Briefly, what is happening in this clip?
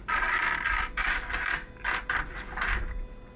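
Small plastic LEGO pieces clicking and clattering as a hand sifts through a loose pile of them on a tabletop. A few scattered clicks come first.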